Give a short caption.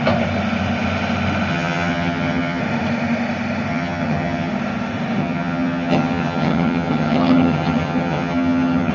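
Diesel engines of a wheeled excavator and a farm tractor running steadily while the excavator loads soil into a tractor trolley, with a few sharp knocks.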